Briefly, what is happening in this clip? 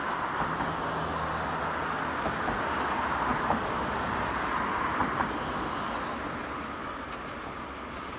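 Distant M62 (ST44) diesel freight locomotive hauling tank wagons as it approaches, heard as a steady low engine drone under a broad rushing noise.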